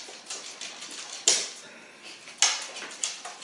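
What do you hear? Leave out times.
Puppy and big dog playing: a run of scuffling and paw clicks on the floor.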